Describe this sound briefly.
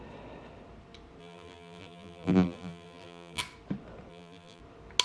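Small metal parts of a brake master cylinder handled by hand.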